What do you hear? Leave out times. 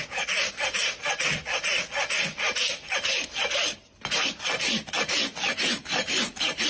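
Farrier's hoof rasp filing a horse's hoof, scraping the horn level in quick back-and-forth strokes.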